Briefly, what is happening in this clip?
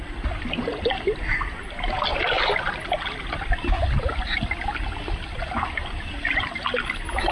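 Shallow muddy water splashing and sloshing in irregular bursts as bare hands grope along a channel bank for crabs, with a few louder bouts of splashing.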